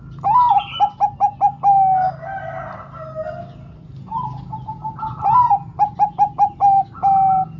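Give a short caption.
Bangkok-type zebra dove (perkutut) singing its bekur.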